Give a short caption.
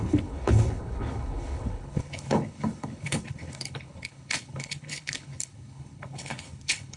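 Fresh broad bean (fava bean) pods being shelled by hand: pods split and torn open with short crisp snaps and clicks, beans dropping onto a wooden cutting board.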